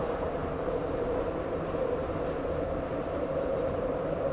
Budapest, Metro - Drive to the airport
The metro is driving into the station, entering the metro, the ride from Deak Ferenc Ter to the last station in the direction to the airport. Tascam DR-100, recorded with the build in microphone.